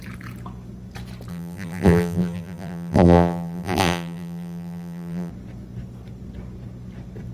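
Liquor poured from a bottle through a plastic mesh strainer, trickling and dripping faintly, then a few sharp knocks as the bottle is handled and set down on the counter, the loudest about three seconds in.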